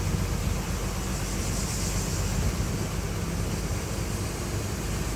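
Steady engine and road rumble heard inside the cabin of a moving vehicle.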